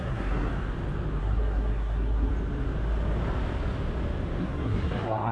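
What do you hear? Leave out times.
Steady road and engine rumble of a motorbike ride through dense traffic.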